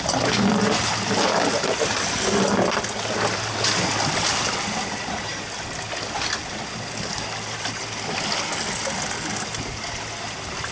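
Sea water slapping and trickling against a small boat's hull, with a steady low hum underneath. A few louder, indistinct sounds come in the first three seconds, then the water settles to an even wash.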